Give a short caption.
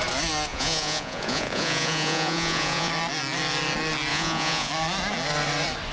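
Several small youth motocross bikes racing together, their engines revving up and down in pitch as they ride over a jump and through a turn.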